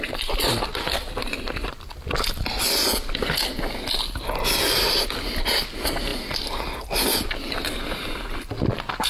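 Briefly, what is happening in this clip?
Close-miked ASMR eating: a man biting into and chewing braised pork belly with rice, with irregular sharp bite and mouth noises following one another throughout.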